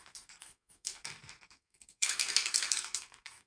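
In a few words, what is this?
spray paint can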